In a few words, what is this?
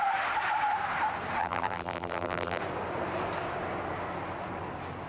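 car tyres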